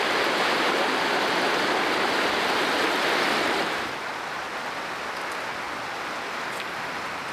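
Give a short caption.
Whitewater rapids rushing steadily over rocks.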